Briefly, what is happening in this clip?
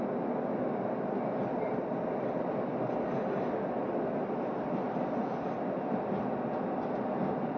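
Commuter train running at speed between stations, heard from inside the passenger car: a steady rumble of wheels on the rails and the running gear.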